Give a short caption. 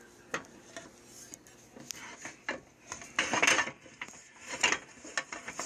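Cookware clattering and knocking on a gas stove's burner grates.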